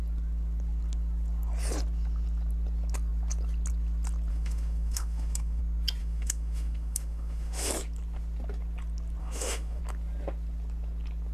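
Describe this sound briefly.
Close-up chewing and biting of soft, fatty braised pork belly: wet mouth clicks and smacks come at irregular intervals, over a steady low hum.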